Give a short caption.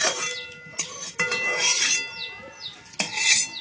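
Chickens peeping in a quick run of short falling chirps, with a few lower clucks.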